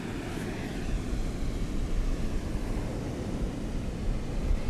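Wind buffeting the microphone in a rough, steady rumble, over the wash of ocean surf.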